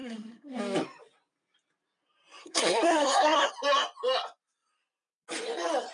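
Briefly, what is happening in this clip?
A man coughing hard in three fits.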